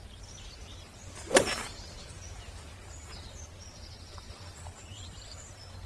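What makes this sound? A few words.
golf club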